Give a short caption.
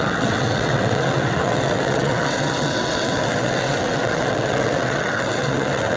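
Many enduro dirt bikes revving together as the pack climbs a rocky hill. Their engines blend into one steady, dense drone.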